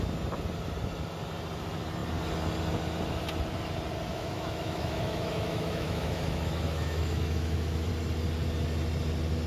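A fishing boat's engine running steadily with a low, even hum, getting a little louder in the second half.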